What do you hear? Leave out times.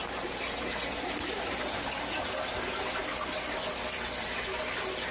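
Aquarium water bubbling and trickling steadily from a stream of air bubbles, with a few faint clicks scattered through it.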